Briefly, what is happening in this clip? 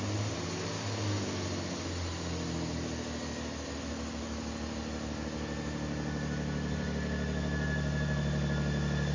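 Diesel train engine running under a steady low drone.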